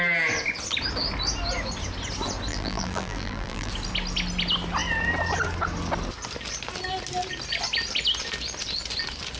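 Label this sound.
farm animal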